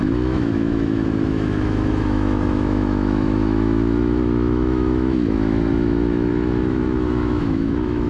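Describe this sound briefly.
Yamaha dirt bike engine running at a steady cruising speed, heard from the rider's helmet.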